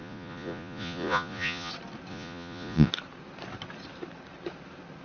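Close-up mouth sounds of a person eating red clay paste: scattered wet clicks and crackles of chewing, with a dull knock about two and a half seconds in.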